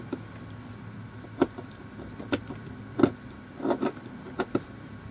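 Small knife paring slivers of wood from the tip of a twig dip-pen nib: faint, irregular clicks and short scrapes, a few clustered together, as each cut goes through.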